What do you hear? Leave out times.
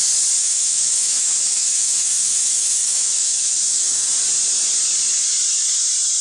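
Steady, loud hiss of factory-hall machinery noise, even and unchanging throughout.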